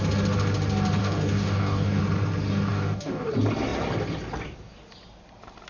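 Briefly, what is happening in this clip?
Miele W1 front-loading washing machine running with a steady hum and light ticking.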